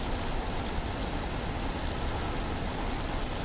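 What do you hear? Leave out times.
Steady noisy rumble and sizzle of a pan of ice-flower potstickers cooking in flour-water slurry over a high flame.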